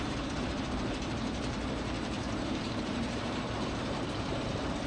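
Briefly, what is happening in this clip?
Potato harvester's discharge elevator running with a continuous mechanical rattle as it unloads potatoes into a tandem tipping trailer.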